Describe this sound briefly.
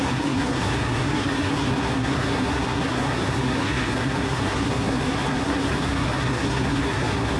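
Heavy diesel truck idling steadily, a constant hum with one held tone, over city street traffic noise.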